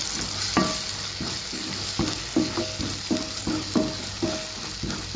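Spatula scraping and knocking against a kadai about twice a second, each knock with a short ring from the pan. It is stirring spice powders into a fried onion-and-tomato masala over a steady sizzle of hot oil.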